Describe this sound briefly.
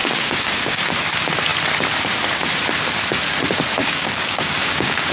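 Steady rainfall on dense foliage: an even hiss with many individual drops striking close by.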